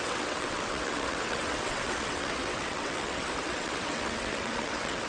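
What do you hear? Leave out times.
River current running steadily over a rocky streambed: an even, unbroken rush of water.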